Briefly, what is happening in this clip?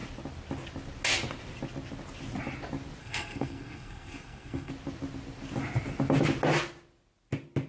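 Rubber mallet tapping the strip of sealing caps into the filling holes of a Bosch M6 AGM scooter battery.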